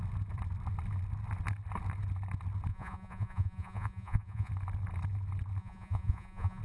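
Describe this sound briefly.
Steady low rumble of wind buffeting the camera microphone while riding a mountain bike down a rough dirt trail, with frequent clicks and knocks from the bike and tyres jolting over stones and ruts.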